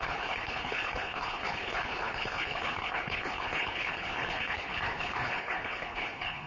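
Audience applause: many hands clapping steadily. It cuts off suddenly near the end.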